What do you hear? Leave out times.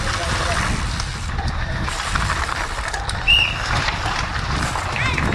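A Commençal Meta SX mountain bike racing downhill at speed.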